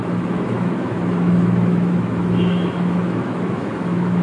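A steady low motor hum over a background hiss, swelling and dipping in strength.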